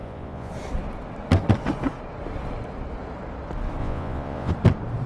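Longboard wheels rolling on a paved path with a steady rumble, broken by sharp clacks: a quick run of four about a second in and a pair near the end.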